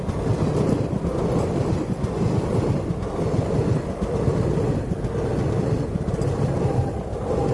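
Indian Railways ICF passenger coaches rolling past close by: a loud, steady rumble of steel wheels on the rails with a rapid rattle.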